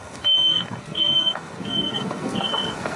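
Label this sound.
reversing alarm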